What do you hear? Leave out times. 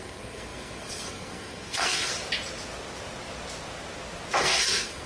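A few short scrapes and knocks of a utensil against a pan as cooked ground beef is spooned in with the pasta, four of them with pauses between.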